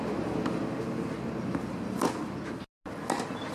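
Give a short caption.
Tennis racket strings striking the ball in a rally, a sharp pop each time.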